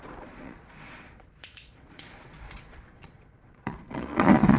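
A few sharp clicks, then from about four seconds in a loud rough scraping as a utility knife blade slices along the packing tape on top of a cardboard box.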